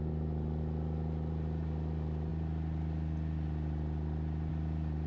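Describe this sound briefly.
JCB Fastrac 3230 Xtra tractor's diesel engine running steadily while driving, heard close to its exhaust stack.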